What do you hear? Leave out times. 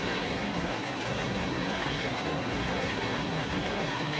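Freight train of covered hopper cars rolling past on the rails, a steady rumble of wheels on track.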